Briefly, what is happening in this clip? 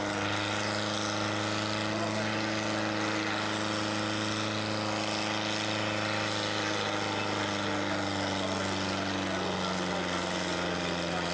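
Diesel engine of a pulling tractor running flat out under heavy load as it drags a weight-transfer sled, a steady drone.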